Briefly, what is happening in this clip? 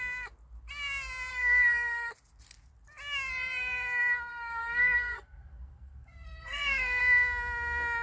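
A calico cat and a brown tabby cat meowing again and again: a long run of drawn-out meows, one after another with short gaps between.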